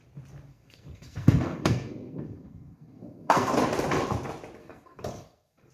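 A nine-pin bowling ball thuds twice onto the lane, rolls, and about three seconds in crashes into a full set of nine pins, which clatter down, with a last knock about two seconds later.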